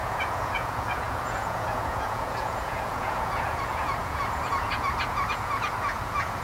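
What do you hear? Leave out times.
A flock of wild turkeys calling.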